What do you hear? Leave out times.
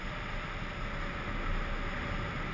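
Steady rush of wind over the microphone at speed, mixed with longboard wheels rolling on asphalt during a fast downhill run.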